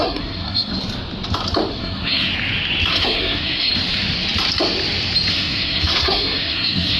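Automatic teabag packing machine running, with a sharp clack repeating about every second and a half as it forms, fills and seals each bag. Fainter clicks fall between, over a steady mechanical hiss and hum.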